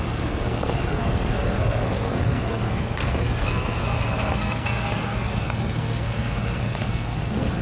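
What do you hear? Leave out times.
Insects buzzing in the trees: a steady high chorus with a lower pulsing trill that comes and goes.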